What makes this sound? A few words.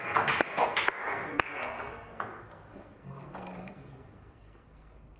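table tennis ball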